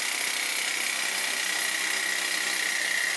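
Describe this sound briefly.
Hydraulic rock drill hammering steadily as it bores into reinforced concrete.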